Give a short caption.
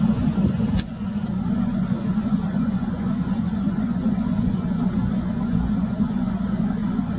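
A vehicle engine idling steadily, a constant low drone.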